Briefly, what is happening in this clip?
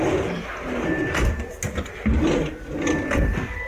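Kitchen cabinet drawers on a white lacquered unit being pulled open and pushed shut, with about four knocks as they close or hit their stops.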